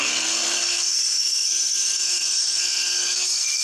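Miter saw motor spinning up with a rising whine, then running steady at full speed as its blade cuts through green PVC pipe.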